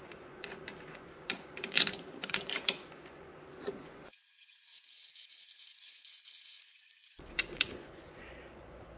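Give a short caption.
Clicks and metallic taps of hand tools as a Brembo brake caliper is refitted over a brake rotor and its bolts are turned with a ratchet.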